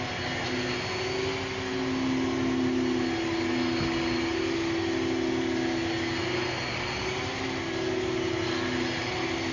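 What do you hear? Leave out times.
Hoover Supremacy canister vacuum cleaner running steadily while vacuuming, its motor hum shifting slightly in pitch now and then.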